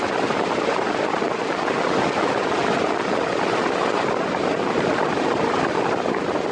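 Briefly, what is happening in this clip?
Mondial Maxi Power 40 cm 140 W floor fan running at top speed: a steady, even rush of air.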